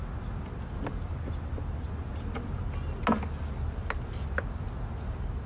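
A few sharp clicks and knocks of a beehive lift strap and its metal hooks being handled against the wooden hive, the loudest a little past halfway and two lighter ones soon after, over a steady low rumble.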